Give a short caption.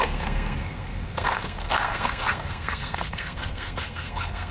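Bristle brush scrubbing dust and grime off the plastic front panel of a Technics RS-TR373 cassette deck, in quick, irregular rubbing strokes.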